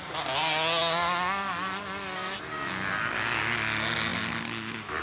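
Motocross bike engines racing, including a two-stroke Husqvarna 125. The pitch rises and falls as the throttle is worked through a corner. A second bike's engine comes in from about three seconds in.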